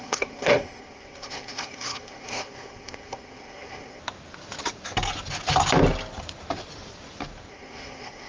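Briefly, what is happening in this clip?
Hands handling a wooden lantern and its cable on a wooden workbench: scattered rubbing and scraping.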